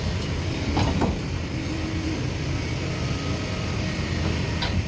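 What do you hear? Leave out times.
Kobelco hydraulic excavator's diesel engine running steadily under load while the bucket works under a steel frame, with several sharp metal clanks and knocks as steel strikes steel.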